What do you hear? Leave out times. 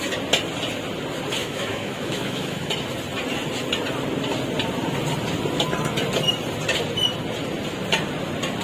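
Busy market-stall ambience: a steady background of voices and noise, with scattered light clicks and clinks of utensils.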